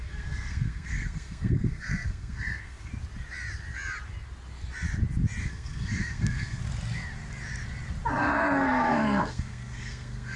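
A cow lows loudly for just over a second, about seven and a half seconds in. Short bird calls repeat throughout, over a low rumble with a few dull thumps.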